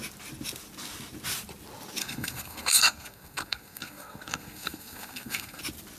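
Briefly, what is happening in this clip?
A steel screwdriver levering and scraping against the valve spring retainer of a JS171FFM single-cylinder head to free the valve keepers: light metal scraping with a few sharp metallic clicks.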